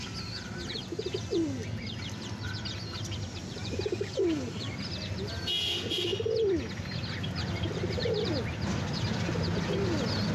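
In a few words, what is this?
pigeon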